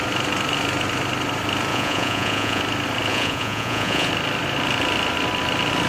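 Airbus A320 flight-deck noise during the takeoff roll: the engines at takeoff thrust together with the rumble of the rolling airliner make a steady, even roar. A thin steady tone comes in about four and a half seconds in.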